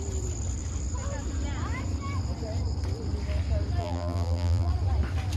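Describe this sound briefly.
Distant children's voices calling and shouting in short bursts, over a steady low rumble on the microphone and a faint steady high-pitched whine.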